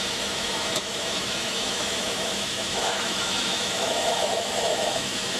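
Vacuum cleaner running steadily on its low setting, its nozzle drawing dust off a guitar speaker's paper cone. The rushing hiss changes tone a little about halfway through as the nozzle moves over the cone.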